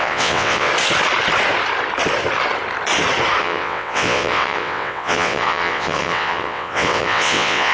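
A sudden loud blast, then a continuous dense crackle of explosive bangs, with a fresh burst about every second.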